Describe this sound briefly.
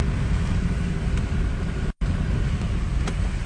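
Low, steady rumble of a moving vehicle.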